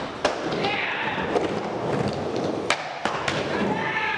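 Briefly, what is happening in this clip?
Skateboard wheels rolling and carving around a wooden bowl in a steady rumble, broken by frequent sharp clacks of the board against the wood. Voices call out now and then over it.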